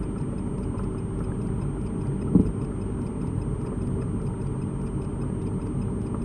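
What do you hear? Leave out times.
Steady low mechanical hum with a few sharp clicks.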